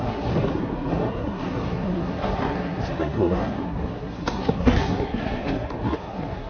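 Close handling noise from a large nylon duffel bag being rummaged and moved about, with scattered knocks and a sharp thump a little after four and a half seconds in. A steady low rumble runs underneath.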